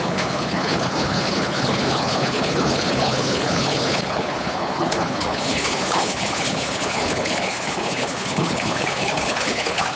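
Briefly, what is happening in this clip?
Restaurant kitchen noise: a steady loud rushing.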